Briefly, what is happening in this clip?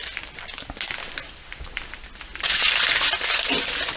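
Small plastic bags of diamond painting drills crinkling as they are handled and pushed aside.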